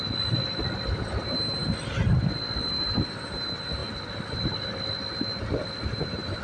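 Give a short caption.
Fishing launch under way in rough sea: its engine running steadily with a constant high whine, over waves splashing against the hull and irregular low gusts of wind buffeting the microphone.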